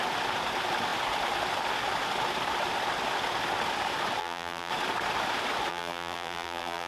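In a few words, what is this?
flowing water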